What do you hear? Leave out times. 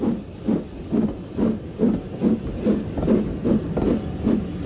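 Southern Railway S15 class two-cylinder 4-6-0 steam locomotive working a passenger train away.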